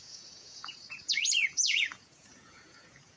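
A bird calling twice in quick succession about a second in, each call a short, high, downward-sweeping note.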